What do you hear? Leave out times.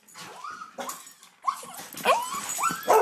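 Excited wheaten terriers whining, yipping and barking in a quick string of short, high calls, several sliding in pitch.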